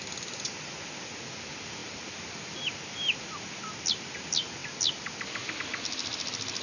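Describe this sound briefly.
Birds calling with many short, sharp chirps and several high, buzzy trills, over a steady outdoor hiss.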